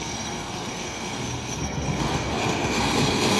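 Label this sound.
firework fountain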